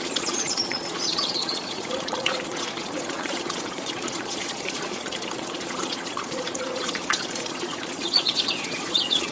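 Water trickling steadily, with short high bird chirps about half a second in and again near the end.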